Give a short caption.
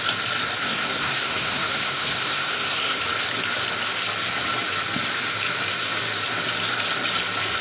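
Kitchen tap running, water splashing over hands and into the sink.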